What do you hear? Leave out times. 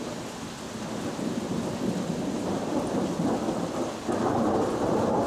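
Thunder rolling over a steady hiss of rain.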